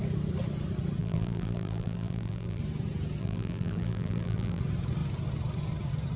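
A steady low rumble, strongest in the bass, with no clear beat or change.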